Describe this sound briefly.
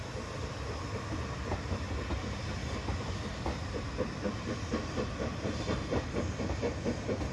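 LMS 8F 2-8-0 steam locomotive hauling a train of coaches, its exhaust beating in a steady, even rhythm over a hiss of escaping steam.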